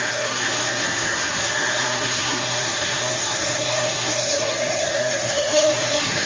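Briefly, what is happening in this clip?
A workshop machine runs steadily with a constant motor hum and whine.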